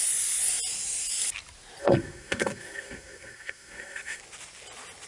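Aerosol can of spray adhesive hissing for about a second and a half, then cutting off. About two seconds in comes a sharp knock, with a smaller one just after, as the can is set down on the plywood table.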